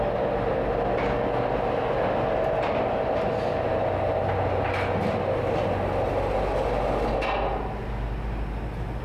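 Motorised projection screen unrolling: a steady motor hum that stops about seven and a half seconds in, with a few sharp clicks along the way.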